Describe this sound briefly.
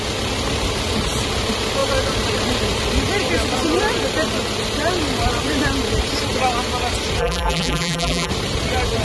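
Indistinct voices of people talking over steady vehicle engine noise.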